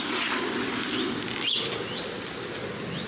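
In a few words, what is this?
songbird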